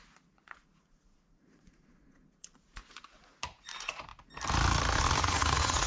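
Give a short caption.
Light clicks and knocks of metal parts being handled.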